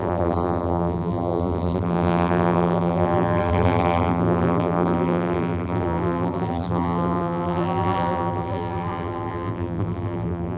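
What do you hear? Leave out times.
Dirt-track race car engines revving hard, their pitch rising and falling through gear changes and overlapping as several cars lap.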